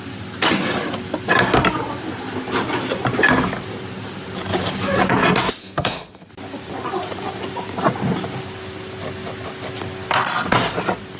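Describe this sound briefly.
Light knocks and clatter as wooden boards are set down and shifted on a workbench and a metal square is laid on them.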